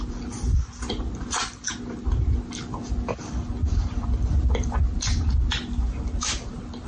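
Close-miked chewing and biting into a piece of corn on the cob, wet and sauce-coated, with irregular sharp mouth smacks and clicks over a low chewing rumble.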